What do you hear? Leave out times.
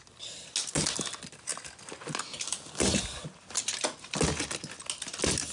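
Plastic housing and tape mechanism of a vintage Sony cassette player being pried and torn apart by hand: a run of irregular sharp cracks and snaps with smaller clicks and rattles of loose parts between them.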